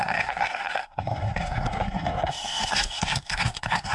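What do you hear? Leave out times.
Scuba diver breathing through a regulator underwater.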